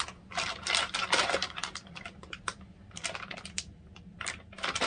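Plastic candy packet crinkling as it is handled and turned over in the hands: irregular small crackles, thickest in the first second and a half and again near the end.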